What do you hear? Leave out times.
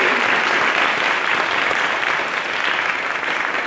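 Audience applauding.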